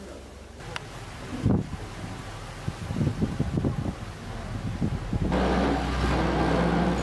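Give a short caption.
A few metallic knocks.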